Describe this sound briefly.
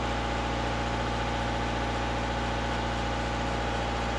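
A boat's engine running steadily, heard from inside the cabin: an even hum with several steady tones that does not change.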